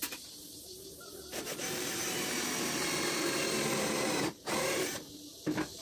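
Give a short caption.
Cordless drill-driver driving a screw into a pine frame.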